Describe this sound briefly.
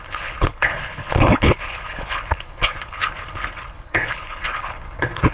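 Wooden spoon stirring and chopping through a soft vermicelli and shrimp filling in a pot.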